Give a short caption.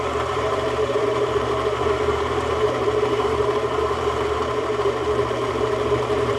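Two short knocks.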